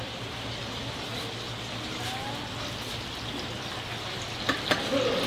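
Chicken deep-frying in a commercial basket fryer, the oil sizzling steadily. A little after four seconds in come two sharp metal clicks from the steel tongs and wire fryer basket.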